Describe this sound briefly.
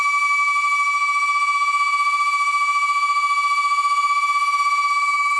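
Two Sentry F-2 fire sirens sounding together on a steady, unwavering tone: the alert signal of a weekly fire siren test.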